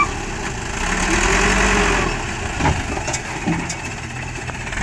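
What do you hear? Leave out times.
Small dump truck's engine running, with the revs rising and falling a few times, as the tipper unloads soil and the truck moves off.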